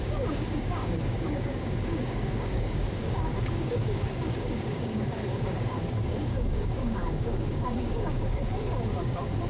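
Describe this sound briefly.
Inside a moving car: steady engine and road noise on a wet road, with the car radio playing voices underneath.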